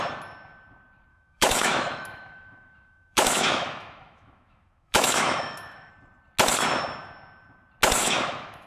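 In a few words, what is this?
rifle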